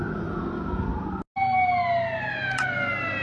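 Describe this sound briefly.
Sirens of fire-brigade vehicles speeding past in convoy: several wailing sirens overlap, rising and falling in pitch, over the sound of the vehicles' engines.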